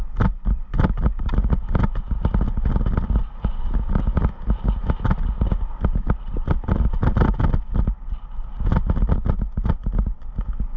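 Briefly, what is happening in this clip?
Mountain bike descending a rough dirt singletrack: constant wind rush on the camera's microphone, with dense, irregular rattling and knocking from the bike over the bumps.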